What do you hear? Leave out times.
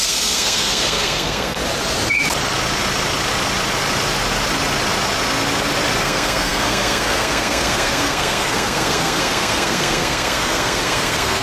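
Steady rushing noise of a fast river mixed with passing road traffic.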